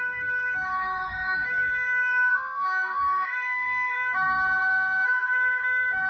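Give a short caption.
Dutch ambulance two-tone sirens alternating between a high and a low note, more than one pattern sounding over the other.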